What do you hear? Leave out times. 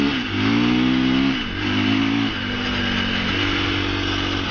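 Off-road motorcycle engine heard from the bike itself, revving up and down several times early on.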